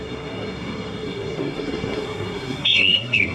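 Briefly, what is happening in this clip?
Oriental magpie-robin singing.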